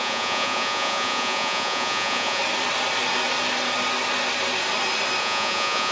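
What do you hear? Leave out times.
Handheld leaf blower running steadily at full power: a loud rush of air with a steady high motor whine.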